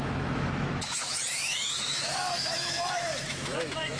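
Electric 1/10-scale RC drag cars launching about a second in, their motors letting out a high whine that rises quickly in pitch as they accelerate down the track. Spectators' voices follow in the second half.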